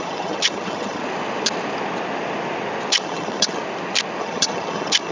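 Computer mouse clicking: four loud, sharp clicks, one about half a second in and three a second apart in the second half, with fainter clicks between them, over a steady low hiss.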